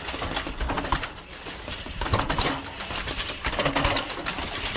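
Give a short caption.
Mountain bike rattling over a rough dirt trail: a dense, irregular run of quick knocks and clatter.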